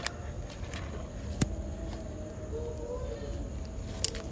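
Three sharp clicks of scissors cutting through the shell of a giant freshwater prawn, about a quarter second, a second and a half, and four seconds in.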